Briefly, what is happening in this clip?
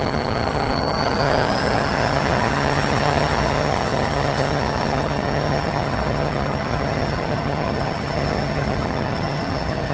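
Rocky Mountaineer passenger train rolling slowly through a rail yard.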